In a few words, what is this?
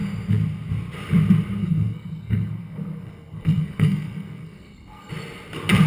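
squash ball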